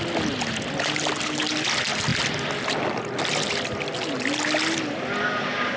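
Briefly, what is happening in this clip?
Distant jet ski engine whining, its pitch rising and falling repeatedly as the throttle is opened and eased off, over water lapping and wind on the microphone.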